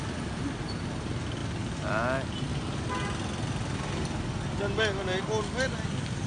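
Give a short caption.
Steady low rumble of passing street traffic.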